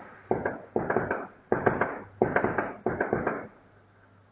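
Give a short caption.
Aerial fireworks bursting: a loud bang.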